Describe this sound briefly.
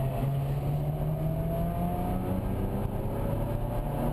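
BMW Z4 M Coupe's S54 inline-six heard from inside the cabin under hard acceleration, its pitch climbing in long rising sweeps and falling back at each upshift, over heavy wind and road noise.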